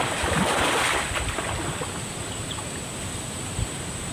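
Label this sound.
water splashing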